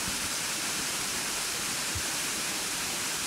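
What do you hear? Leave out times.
Burgbach waterfall, a tall narrow fall of water pouring down a rock face, making a steady, even rushing hiss that does not change.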